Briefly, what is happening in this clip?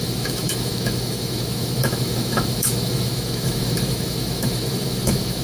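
Small, irregular metallic clicks of a lock pick working the pins of a Mul-T-Lock Interactive cylinder held under tension, about a dozen spread out.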